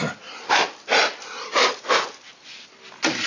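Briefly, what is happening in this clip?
Irregular clicks and knocks of plastic and metal as the lens holder and lens plate of an old welding helmet are worked loose by hand and pulled out of the shell.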